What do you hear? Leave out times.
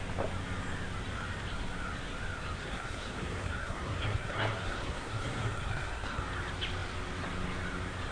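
Many short bird calls repeating throughout, over a steady low hum.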